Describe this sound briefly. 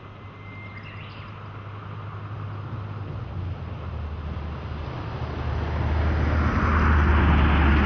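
JNR DE10 diesel locomotive approaching, its low engine drone and running noise growing steadily louder.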